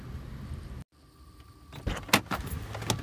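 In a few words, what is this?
car door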